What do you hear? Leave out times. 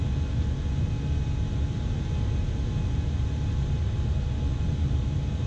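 Steady cockpit noise inside an Airbus A320 flight deck during departure: an even low rumble of engines and rushing air, with a few faint steady tones over it.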